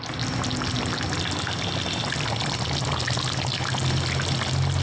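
Chicken afritada stew simmering in a pan of tomato sauce: a steady bubbling sizzle with many small scattered pops, over a faint low hum.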